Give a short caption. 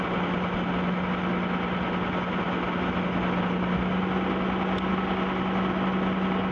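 River ferry's engine running steadily while under way, a constant low hum with no change in speed.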